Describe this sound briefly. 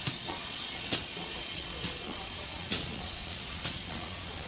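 Steam train at a station.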